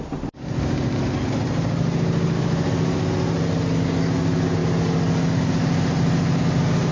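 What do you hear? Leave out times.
Inboard engine of a traditional wooden passenger boat running steadily under way.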